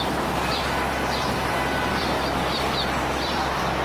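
Small birds chirping repeatedly over a steady low rumble of city street traffic.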